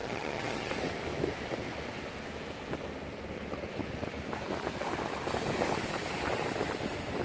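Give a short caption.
Sea waves washing on the shore, with wind blowing across the microphone. The rushing noise swells and eases with the waves.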